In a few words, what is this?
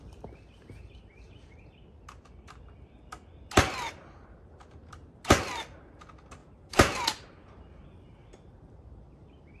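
knocking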